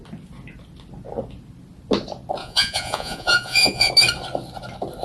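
A plastic straw squeaking against the lid of a domed plastic cup as it is pushed up and down and stirred, a run of short high squeaks and clicks in the second half.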